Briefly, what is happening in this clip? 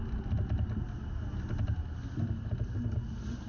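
Rubber-tyred Sapporo subway 5000-series train running through a tunnel, heard from inside the rear cab.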